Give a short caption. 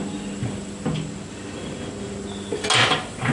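Irregular metal clicks and knocks with a short ring from the steel hood hinge of a Char-Griller Smokin' Champ charcoal smoker as a hinge pin is worked into it by hand.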